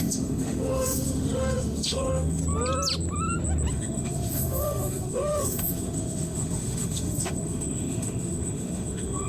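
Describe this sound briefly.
Animal calls: short arched calls repeated in runs of three or four.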